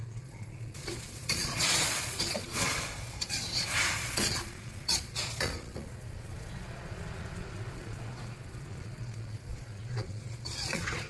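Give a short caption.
Slotted stainless steel spatula scraping and stirring around a stainless steel wok as tofu, meat and bok choy sizzle in a little broth.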